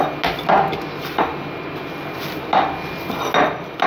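Risen naan dough being kneaded and pressed by hand in a glass bowl, the bowl giving irregular sharp knocks and clinks, about seven in four seconds.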